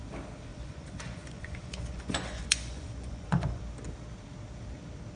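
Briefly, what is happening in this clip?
Light handling noise of tools and parts during a fuse block install: scattered small clicks and knocks.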